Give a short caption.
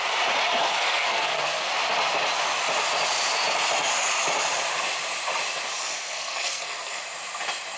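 Freight train of container wagons running past on the rails, the wheels clattering with scattered sharp clicks.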